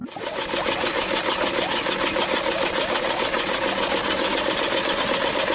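A fast, even mechanical-sounding clatter, about seven beats a second, fading in at the very start and running steadily.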